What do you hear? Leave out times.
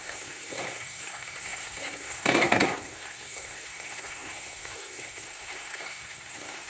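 Vegetables simmering in a little water in a steel kadai, a steady hissing bubble, stirred with a wooden spatula.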